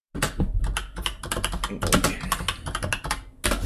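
Fast typing on a computer keyboard: a dense run of keystroke clicks starting about a third of a second in, a brief gap, then a short final burst of keys near the end.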